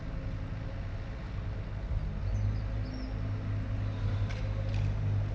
Jupiterkade, Binckhorst, Den Haag - work by canal
drones from digging machines on opposite bank, voices, singing, birds. Soundfield Mic (Blumlein decode from Bformat) Binckhorst Mapping Project
Jupiterkade, Laak, The Netherlands, 28 February